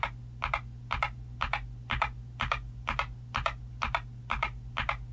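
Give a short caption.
Keydous NJ80-C Hall effect keyboard with Outemu Magnetic Beige Pink linear switches, aluminum plate and PBT double-shot keycaps, typed on quickly in a dense run of keystrokes.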